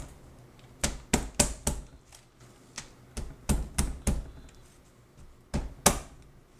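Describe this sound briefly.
Raw lobster tail shell cracking and crunching as a kitchen knife splits it and hands prise it open, with the paper beneath crinkling.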